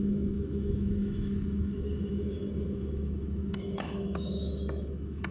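Steady low rumble with a faint hum, and a few sharp clicks of the plastic bottle being handled about three and a half seconds in and again near the end.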